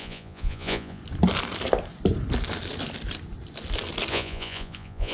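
Clear plastic parts bags crinkling and rustling as they are handled, in irregular bursts with small crackles.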